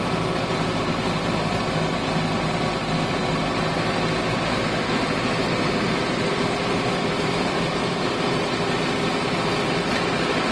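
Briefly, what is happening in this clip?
The Land Rover 109's transplanted 2002 Defender Td5 five-cylinder turbo diesel running steadily while driving.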